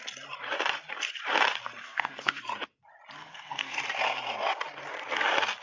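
Close, crackling crunching and chewing of ice chunks coated in matcha powder, picked up by a lapel microphone, with a brief break about halfway through.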